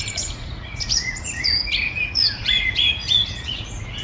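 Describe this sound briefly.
Birds singing, many chirping calls overlapping.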